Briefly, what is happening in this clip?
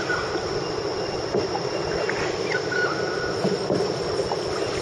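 Bush ambience: a steady high drone of insects with scattered short bird calls.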